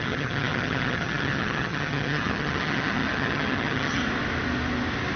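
Steady rush of strong squall wind, with a low hum of road traffic under it.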